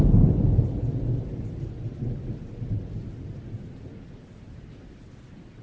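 A thunderclap breaks right at the start and rolls on as a low rumble that fades away over about five seconds, with steady rain hissing underneath.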